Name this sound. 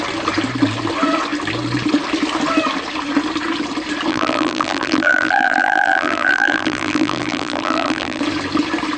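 chicken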